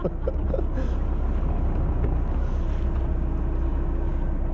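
Fishing boat's engine running with a steady low drone and a faint steady hum, with a few short clicks and knocks in the first second.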